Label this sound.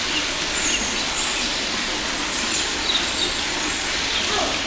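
ambient noise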